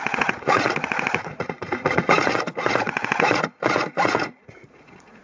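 Several airsoft guns firing rapid full-auto bursts, laying down suppressive fire. The firing stops suddenly about four and a half seconds in.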